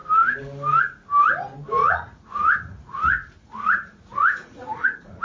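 A run of about ten short whistles, each a quick upward sweep, evenly spaced at about two a second.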